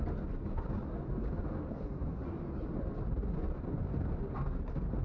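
Heavy low rumble of a tram running along street track, heard from inside the tram, with a couple of sharp clacks near the end as the wheels pass over rail points.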